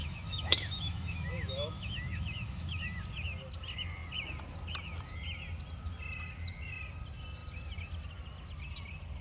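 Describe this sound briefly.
Small birds chirping throughout over low wind rumble, with two sharp club-on-ball strikes.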